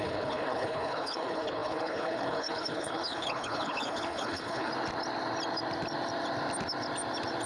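A garden-scale model train running: a steady whine from its electric motor and gearing, over the rolling noise of its wheels on the rails.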